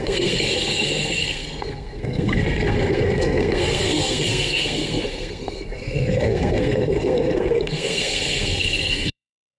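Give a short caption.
Scuba diver breathing through a regulator underwater.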